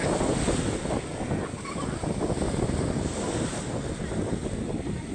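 Sea waves breaking and foaming up onto a beach, a steady rushing surf that swells and eases, with wind buffeting the microphone.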